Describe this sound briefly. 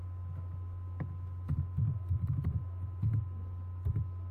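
Computer keyboard keys being typed in short bursts of clicks, over a steady low electrical hum with two faint steady high tones.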